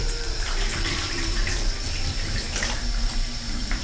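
Shower water running steadily from a hand shower during a cat's bath.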